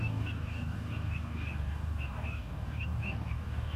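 Small birds chirping: a quick string of short, high chirps, some rising and some falling, over a low steady rumble.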